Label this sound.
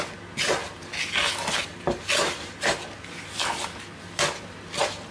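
spoon stirring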